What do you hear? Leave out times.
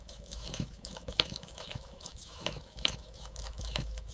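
Spatula folding beaten egg into a thick, wet fruit cake batter in a stainless steel bowl.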